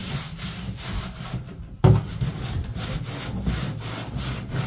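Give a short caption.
Hands rubbing and scrubbing against a plastic jerrycan in quick repeated strokes.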